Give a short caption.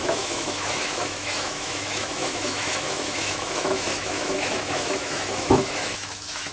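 A spatula stirring and scraping thick besan halwa paste, with khoya being mixed in, around a nonstick pan over low heat.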